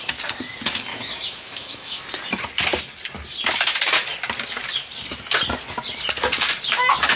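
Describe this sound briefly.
A small shovel scraping ash inside a clay tandoor, and sticks of firewood knocking and clattering as they are stacked in the pit, in an irregular run of scrapes and knocks.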